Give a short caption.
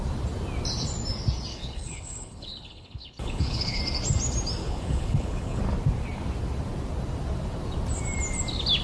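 Songbirds singing in short, high, quick phrases in three bouts over a steady low background noise.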